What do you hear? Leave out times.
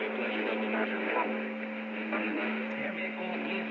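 A received transmission over a Stryker SR-955HP CB radio speaker: a steady buzzing tone under garbled, distorted audio and static with no clear words. The operator takes the garbling for the other station's microphone breaking up, though it could be skip (DX).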